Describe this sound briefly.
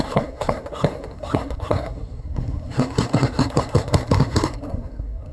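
Airsoft guns firing in rapid automatic volleys.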